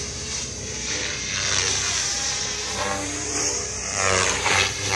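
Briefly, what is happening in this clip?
Radio-controlled model airplane in flight, its motor and propeller whining steadily, the pitch rising and falling again and again as it flies past and the throttle changes.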